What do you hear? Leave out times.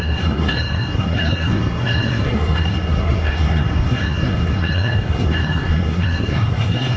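Freight train rolling past, with a steady low rumble of diesel locomotives and wheel noise from double-stack container cars.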